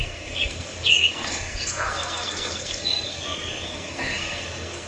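Songbirds calling: a few short high chirps, then a quick trill of repeated notes, then a couple of thin whistled notes, over a steady low outdoor rumble.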